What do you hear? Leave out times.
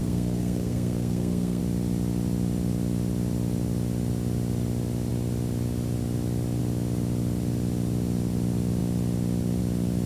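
Steady electrical hum with a stack of even overtones and a faint hiss underneath, unchanging throughout.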